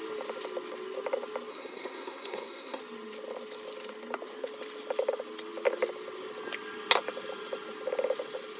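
A plastic-gloved hand pressing and tamping a sticky oat-and-nut mixture into a parchment-lined glass dish: faint, irregular crinkling of parchment paper and rustling of the glove, with one sharper click about six and a half seconds in.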